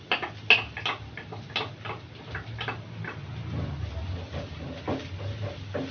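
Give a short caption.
A utensil scraping and tapping chopped onions out of a small bowl into a frying pan of sautéing garlic: quick, irregular clicks and knocks against the bowl and pan, over a low steady hum.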